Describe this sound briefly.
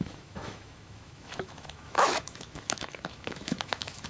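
Close-up handling of a clear plastic pouch and a cardboard soap box.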